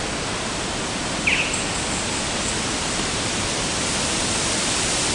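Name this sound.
ambient noise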